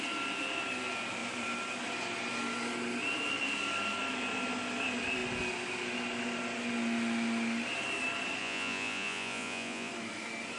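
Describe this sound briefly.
Upright vacuum cleaner running steadily while pushed back and forth over carpet, its motor whine wavering slightly in pitch as it goes.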